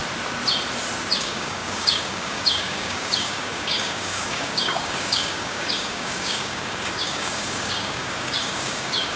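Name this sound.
chirping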